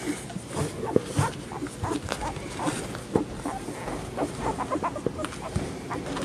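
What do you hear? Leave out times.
Two-week-old toy poodle puppies making many brief squeaks and grunts, with small scuffling sounds as they crawl over one another on a mat.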